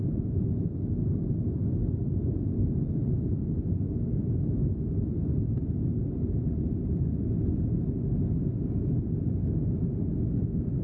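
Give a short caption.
Jet airliner in flight, heard inside the passenger cabin: a steady, loud low rumble of engines and airflow that does not change.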